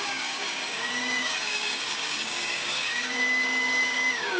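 Homemade table saw driven by a 1400 W Status SP190PL circular saw, its stock 190 mm blade ripping a thin strip of waterproof plywood, the motor whine dipping under the cut. It then runs free briefly and is switched off about four seconds in, the whine falling as the blade spins down, with a shop vacuum running alongside.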